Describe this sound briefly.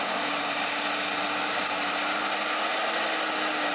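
Fendt 936 Vario and Fendt 714 Vario tractors, chained in tandem and pulling a deep plough, with their diesel engines running steadily under heavy load and a high whine over the engine note.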